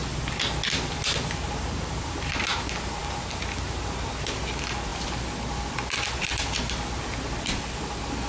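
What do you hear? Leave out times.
Irregular light clicks and taps from small hard objects being handled, some in quick clusters of two or three, over a faint steady hum.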